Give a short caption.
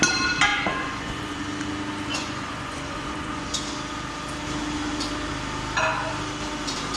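Steel excavator track-chain parts clinking and ringing against each other.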